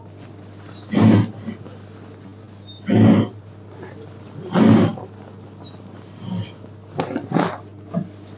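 Industrial sewing machine stitching in short runs of about half a second each, four main runs with a few shorter stabs near the end, over the steady hum of its running motor.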